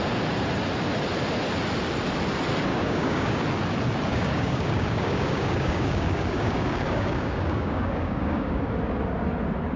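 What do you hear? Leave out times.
A steady electrical hum.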